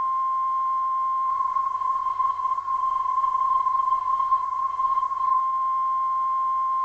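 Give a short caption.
Television test-card line-up tone at station closedown: one steady, pure, high tone, signalling that the channel is off air.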